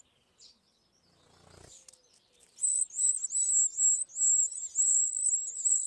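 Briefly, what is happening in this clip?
Wren nestlings begging.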